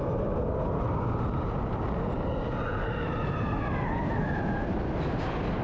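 Expedition Everest roller coaster train running through its rock tunnels: a loud, steady rumble of the train on the track, with a higher wavering sound that falls in pitch near the middle.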